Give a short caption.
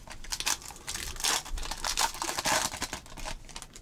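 Foil wrapper of a 2023 Stadium Club baseball card pack being torn open and crinkled by hand.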